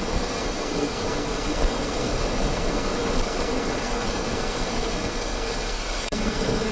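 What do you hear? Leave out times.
1997 GMC Sierra's 4.3L Vortec V6 idling steadily.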